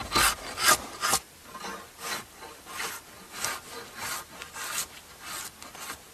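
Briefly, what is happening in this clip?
Drawknife stripping bark from a log in quick repeated scraping strokes, in runs with short pauses between them.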